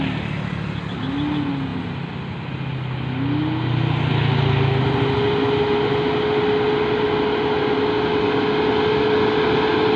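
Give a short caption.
American heavy diesel trucks, a Halliburton service truck in the lead, labouring up a hill and growing steadily louder as they come closer.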